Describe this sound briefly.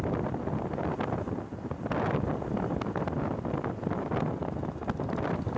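Wind buffeting the microphone of a camera on a moving motorcycle, a loud rushing roar that gusts unevenly, with road and engine noise blended underneath.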